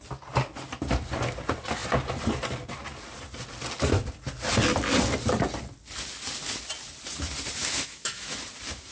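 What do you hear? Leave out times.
Plastic packaging crinkling and a cardboard box rustling as hands unpack tumblers, with scattered light knocks and clicks.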